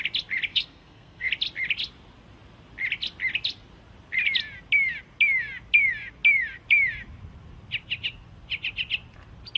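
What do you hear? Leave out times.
A bird chirping in quick bursts of short, falling notes.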